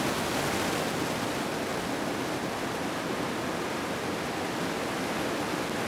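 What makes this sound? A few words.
ocean surf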